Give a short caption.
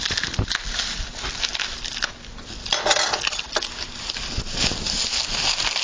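Bubble wrap crackling and crinkling as it is cut with a utility knife and pulled open by hand.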